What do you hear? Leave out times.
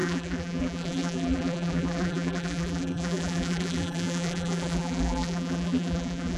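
Motocross bike engines running and revving, the pitch rising and falling throughout.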